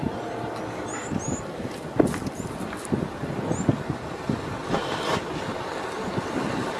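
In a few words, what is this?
ambience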